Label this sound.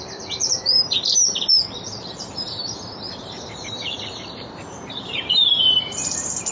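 songbird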